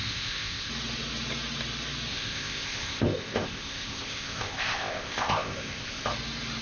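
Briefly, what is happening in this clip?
Chorizo, onions and bell peppers sizzling in a frying pan.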